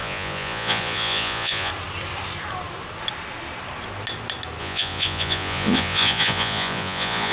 Fu-Ming-Zhai 福鳴齋工藝社 - Customer testing the drumstick
Customer testing the drumstick in the traditional instrument store.
Tainan City, Taiwan